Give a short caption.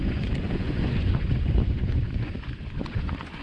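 Wind buffeting the microphone of a mountain bike ridden fast down a dirt enduro trail, with tyre noise and frequent short knocks and rattles from the bike over rough ground.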